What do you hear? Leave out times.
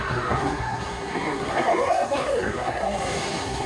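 Flying-simulator ride audio.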